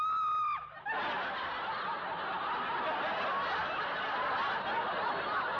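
Studio audience laughing, a sustained wave of laughter that starts about a second in and holds steady. It is preceded by a brief high-pitched held note lasting under a second.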